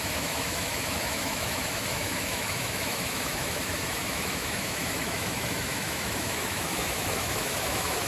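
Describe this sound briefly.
Creek water cascading and splashing over rocks close by: a steady rushing noise.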